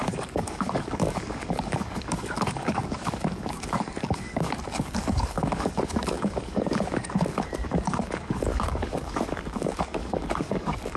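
Criollo horses' hooves clip-clopping as they are ridden at a walk, an uneven run of hoofbeats from more than one horse.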